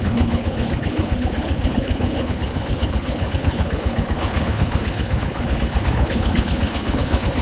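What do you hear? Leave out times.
Công nông farm truck's single-cylinder horizontal diesel engine chugging with a steady rapid beat as it pulls a load of bricks.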